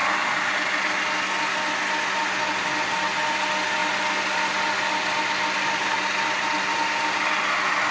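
Milling machine running: a steady mechanical hum from the motor and gearbox, with several steady tones over a dense whir that holds an even level throughout.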